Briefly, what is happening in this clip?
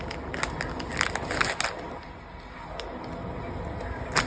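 Foil Pokémon card booster pack being cut open with scissors and crinkled as the cards are pulled out.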